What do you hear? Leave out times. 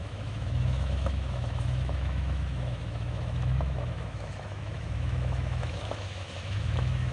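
Wind buffeting the microphone in uneven gusts over the 2005 Chevrolet Silverado 2500HD's 6.0-litre gas V8 running at idle.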